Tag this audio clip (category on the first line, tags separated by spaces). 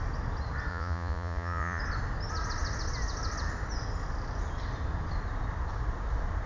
Soundscapes > Nature
alice-holt-forest field-recording natural-soundscape phenological-recording raspberry-pi soundscape